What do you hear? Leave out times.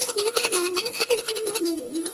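Carson X-Crawl RC rock crawler's electric motor and gearbox whining, the pitch wavering up and down as the throttle is worked, with rattling and clicking as it climbs over rocks and splashes through water.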